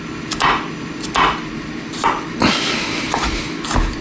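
Chef's knife chopping white onion on a wooden cutting board: about eight separate knife strikes, unevenly spaced, roughly one or two a second.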